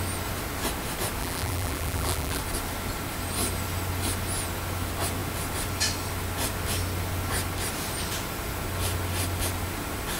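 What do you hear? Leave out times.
Graphite pencil sketching on paper: faint, short, irregular scratching strokes, over a low steady hum.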